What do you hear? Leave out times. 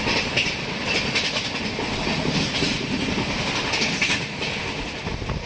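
Express passenger train running along the track.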